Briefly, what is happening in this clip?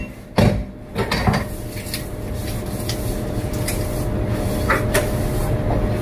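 Kitchen clatter from a rice cooker's inner pot being handled and wiped, a handful of sharp knocks and clunks.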